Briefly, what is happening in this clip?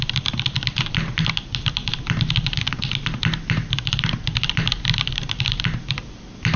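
Continuous typing on a custom mechanical keyboard: a Hiney TKL One, burger top mount with no foam, polycarbonate plate, lubed SP-Star Polaris White linear switches and GMK keycaps, resting on a deskmat. Keystrokes come in a dense stream.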